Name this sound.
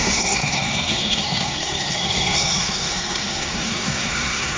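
lathe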